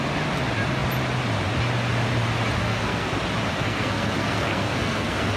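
Ocean surf breaking and washing up the beach as a loud, steady rush, with wind on the microphone adding a low rumble.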